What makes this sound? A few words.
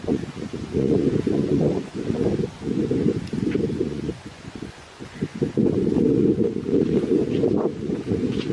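wind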